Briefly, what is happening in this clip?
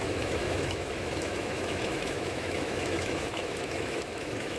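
Steady heavy rain falling, an even hiss with no letup.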